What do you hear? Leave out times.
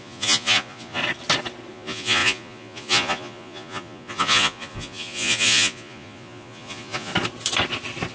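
Sheets of paper-backed wet/dry aluminium oxide sandpaper being handled and flipped through by gloved hands: irregular dry rustles and flaps of the stiff paper.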